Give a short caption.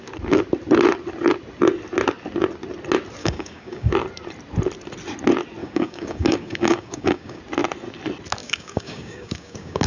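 Natural chalk being bitten and chewed.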